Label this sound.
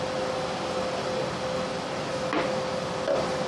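cup and pitcher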